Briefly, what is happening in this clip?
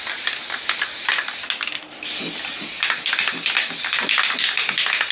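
Paint being sprayed: a long, steady hiss that breaks off briefly a few times.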